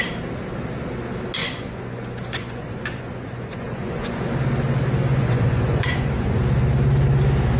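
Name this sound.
breaker bar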